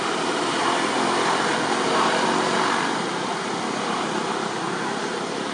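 Steady rushing background noise with no distinct calls or knocks, swelling a little between about a half and two and a half seconds in.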